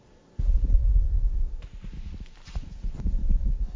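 Microphone handling noise: a string of low thumps and rustles, starting about half a second in.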